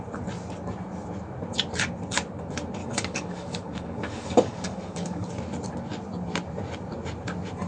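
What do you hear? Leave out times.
Eating and food-handling sounds: scattered small clicks and crackles of fingers tearing pieces of charred fried chicken and pulling at a bell pepper over a plate, over a faint steady low hum.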